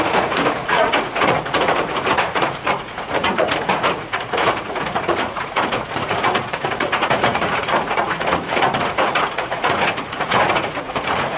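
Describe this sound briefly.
Rain falling on a tin roof: a dense, steady, irregular patter of drops striking the metal.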